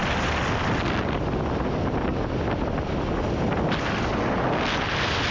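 Wind buffeting the microphone of a camera held outside the window of a moving Mahindra Bolero Pik-Up, a loud, steady rumble with the pickup's road and engine noise underneath.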